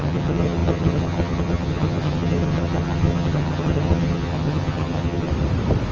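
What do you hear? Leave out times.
Waterfall pouring through a narrow rock gorge: a steady, loud rush of white water, with gusts of wind buffeting the microphone.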